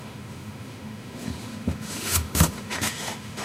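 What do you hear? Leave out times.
Blister-carded Hot Wheels cars being lifted out of a cardboard case.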